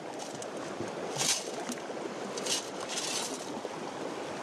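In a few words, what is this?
waterfall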